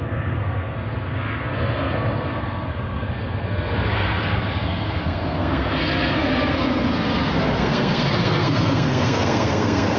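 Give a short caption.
Boeing 737 jet airliner passing low overhead on final approach with its landing gear down.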